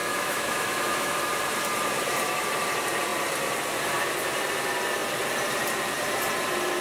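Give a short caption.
Timesaver 37-inch single-head wide belt sander running with nothing on its conveyor bed: a loud, steady machine drone with a high, even whine on top.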